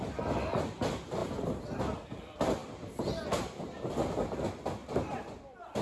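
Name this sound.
wrestling ring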